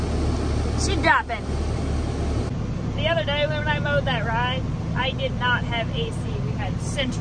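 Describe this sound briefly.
John Deere 4440 tractor's six-cylinder turbo diesel running steadily, heard from inside the cab.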